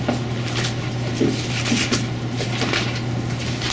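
Bible pages being leafed through: a string of short, irregular paper rustles and flicks.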